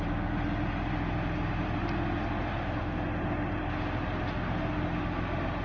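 Heavy diesel truck engine running steadily at a constant level.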